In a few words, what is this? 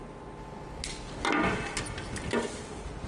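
wire cutters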